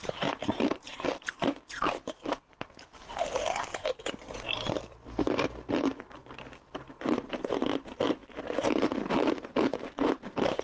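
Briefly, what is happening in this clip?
Hard ice being bitten and chewed up close, a dense run of loud cracking crunches, with a metal spoon scraping and scooping through crushed ice in a plastic tub at times.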